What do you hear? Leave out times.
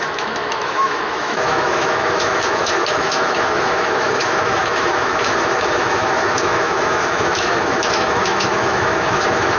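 Aerosol spray can hissing in long bursts.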